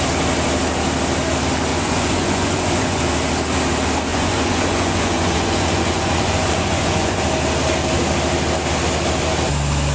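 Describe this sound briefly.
Sawmill machinery running with a steady, even hum that holds one pitch.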